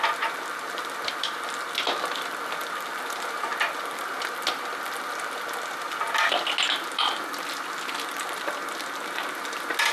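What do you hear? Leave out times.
Strawberry jam simmering in a wok and water boiling in a saucepan on gas burners, a steady bubbling hiss with small pops.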